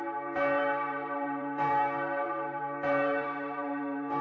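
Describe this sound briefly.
A large swinging church bell from a seven-bell peal.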